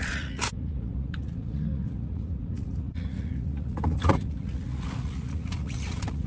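Car running, a steady low hum heard from inside the cabin, with scattered rustling and clicks and one louder knock about three and a half seconds in.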